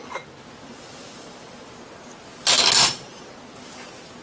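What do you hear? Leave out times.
Porcelain spoon and chopsticks clinking against a glazed clay pot.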